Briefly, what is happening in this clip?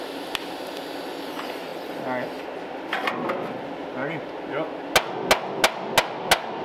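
Arc welder hissing and crackling as it lays a bead on thin body steel.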